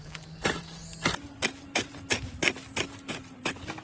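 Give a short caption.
A long-handled hoe chopping and scraping into dry, weedy soil.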